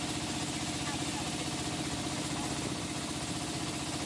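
Engine of a wooden river boat running steadily underway, a fast, even chugging beat.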